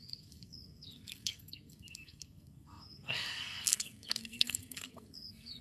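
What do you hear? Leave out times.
Hands squelching and splashing in wet mud and shallow water while groping in a fish hole.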